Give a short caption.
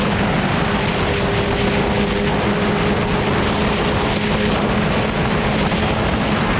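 Sport motorcycle running at a steady highway cruise, its engine holding one pitch under heavy wind rush on the bike-mounted microphone.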